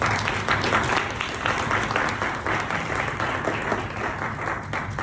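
Audience applauding: many hands clapping in a dense patter that dies away near the end.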